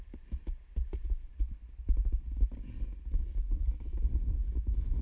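Skiing down through snow, heard from a body-worn camera. Wind rumbles on the microphone while irregular knocks and thumps come from bumps and the camera housing.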